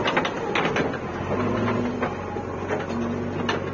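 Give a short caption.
JCB 3DX backhoe loader's diesel engine running steadily, with scattered sharp metallic clanks and knocks from the machine.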